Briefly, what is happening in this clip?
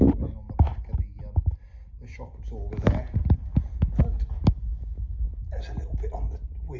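A man talking in bursts the recogniser missed.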